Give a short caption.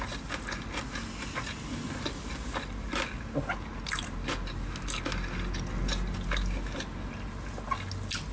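Close-miked eating sounds of sushi being chewed.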